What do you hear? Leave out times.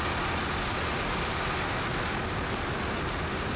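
Go-kart running flat out at about 30 mph, heard from an onboard camera: a loud, steady mix of engine and rushing noise with no let-up.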